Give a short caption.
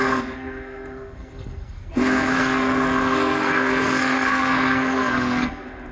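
Union Pacific 4014 Big Boy steam locomotive sounding its whistle: two long, steady blasts, each a chord of several tones.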